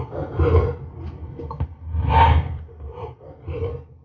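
Playback of an EVP recording through a stereo amplifier: a series of breathy, hissing bursts over a steady low hum, the loudest a little over two seconds in. The recordist takes these sounds for the voice of his dead son.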